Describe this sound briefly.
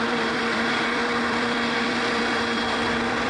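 Boeing 777's twin turbofan engines running at taxi power.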